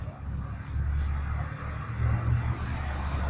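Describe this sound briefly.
A steady low rumble, like a running engine or machinery.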